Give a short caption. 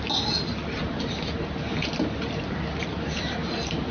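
Forks clicking and scraping against metal plates as two children eat instant noodles, with slurping and chewing sounds. Short, scattered sounds.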